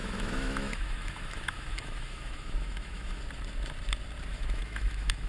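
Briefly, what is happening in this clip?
Enduro dirt bike running as it rides along a wet dirt track, heard from the rider's helmet camera with constant wind rumble on the microphone.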